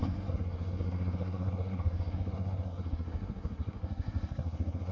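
2000 BMW F650GS Dakar's single-cylinder engine running at low revs with a steady, evenly pulsing beat, the motorcycle barely moving or stopped.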